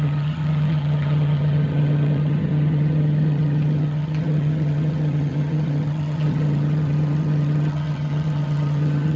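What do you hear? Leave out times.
Engine of a 2014 Terramite T9 backhoe loader running steadily while the backhoe boom and bucket are worked.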